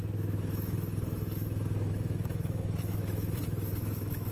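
Small engine running steadily with an even, unbroken hum.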